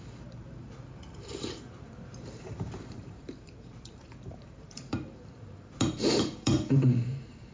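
Metal spoon clinking and scraping against a soup bowl, with scattered light clicks. A louder noisy burst of eating sounds comes about five and a half to six and a half seconds in.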